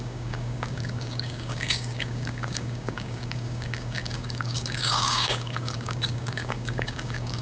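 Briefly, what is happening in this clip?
A poodle eating apple pieces from a bowl close to the microphone.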